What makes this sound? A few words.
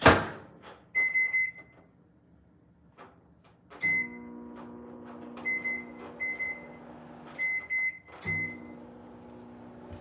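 microwave oven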